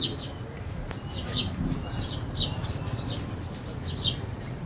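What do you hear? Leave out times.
Birds chirping.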